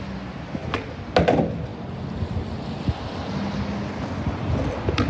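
Skateboard wheels rolling over paving slabs with a steady rumble. About a second in comes a sharp clack of the board's tail followed by a louder slap as the board lands, and another sharp clack near the end.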